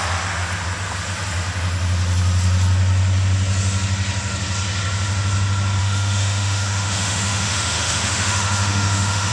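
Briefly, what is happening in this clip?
Diesel freight locomotives approaching.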